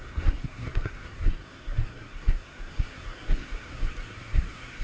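Muffled knocks about twice a second, from a boogie-board-mounted camera being jostled as the board moves through shallow whitewater, over a steady hiss of surf and wind on the microphone.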